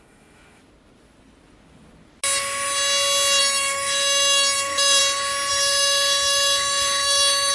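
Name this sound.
rotary tool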